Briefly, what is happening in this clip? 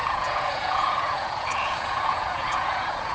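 Dense chorus of many wetland animals calling at once from the flooded marsh, their calls overlapping into one steady din.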